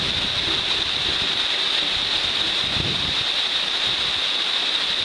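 Steady rushing of a waterfall, an even roar of falling water with a constant high hiss over it.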